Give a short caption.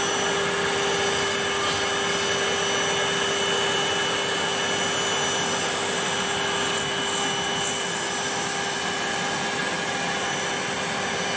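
Spindle of a home-built CNC router running.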